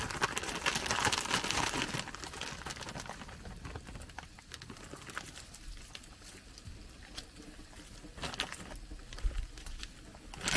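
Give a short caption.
Hot pot broth simmering and bubbling in a frying pan on a small stove.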